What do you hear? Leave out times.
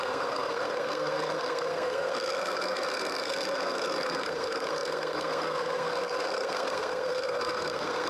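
Snowmobile running steadily along a trail, its engine and running gear heard from on board at a constant pace.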